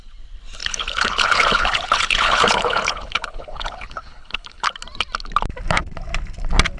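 Sea water splashing and sloshing right against a handheld action camera as the swimmer lies back and dips under. It turns loud and hissy about half a second in, then breaks into scattered clicks and knocks once the camera goes below the surface.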